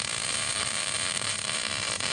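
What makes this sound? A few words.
welder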